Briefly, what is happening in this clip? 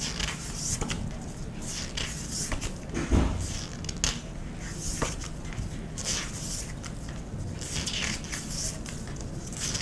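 Glossy photobook pages turned and handled by hands in disposable gloves: a run of soft paper rustles and page flips.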